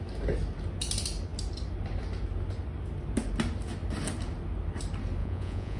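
Small cardboard parcel being handled and pried open by hand: scattered scrapes and crackles of cardboard and paper, in a few clusters, over a steady low hum.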